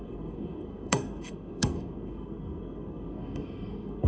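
A metal spoon clinks twice against an open tin can of beans and wieners, two sharp clinks under a second apart, about a second in; otherwise a faint room hush.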